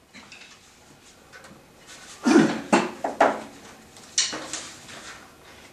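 A few scattered sharp knocks and clicks, clustered between about two and a half and four and a half seconds in, with no drumming or fifing; the loudest comes about two and a half seconds in.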